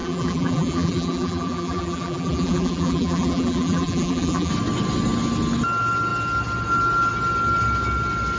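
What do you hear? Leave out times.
Horizontal hydraulic scrap metal baler running, its hydraulic pump working under changing load as the press pushes out a compacted bale of metal scrap.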